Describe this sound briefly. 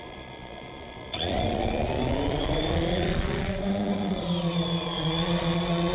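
DJI Phantom quadcopter's electric motors and propellers, heard from the GoPro mounted on the drone.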